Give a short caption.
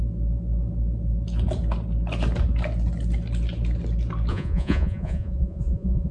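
American Staffordshire Terrier/pit bull licking and chewing at a treat held in a hand.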